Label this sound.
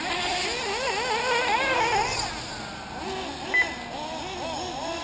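RC car engine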